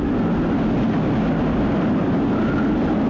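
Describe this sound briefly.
Kumba, a steel looping roller coaster, running at speed, recorded on the ride: a steady, very loud low rumble of the train mixed with wind rushing over the microphone.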